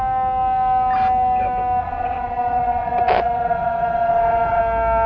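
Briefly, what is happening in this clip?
Fire engine siren sounding as the engine approaches.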